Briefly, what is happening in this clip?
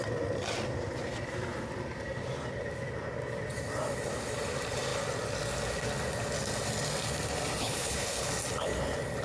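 Molten zinc being ladled into a spelter socket.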